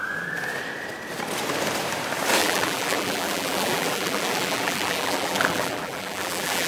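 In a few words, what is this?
noise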